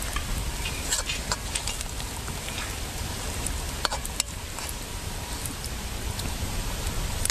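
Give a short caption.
Wind on the microphone outdoors: a steady hiss with low rumbling buffeting, under scattered light clicks and taps.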